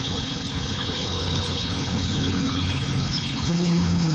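Steady outdoor background noise, an even hiss-like hum with no clear single source, with a short low hum near the end.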